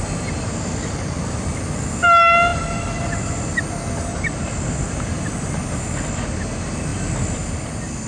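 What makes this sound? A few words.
black swan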